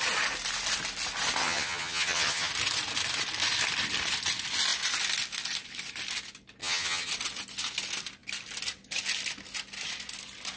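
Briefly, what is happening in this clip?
Aluminium foil crinkling and crumpling as hands press and fold it over the rims of flan moulds.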